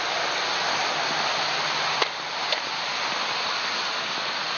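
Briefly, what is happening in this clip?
Steady rushing noise of wind on the microphone of a moving camera.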